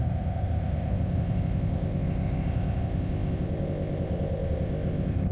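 Carpet steam-cleaning machine running with a loud, steady, unchanging low drone. There is a brief dip near the end.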